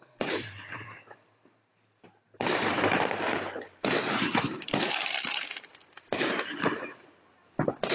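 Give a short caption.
Aerial fireworks going off in clusters.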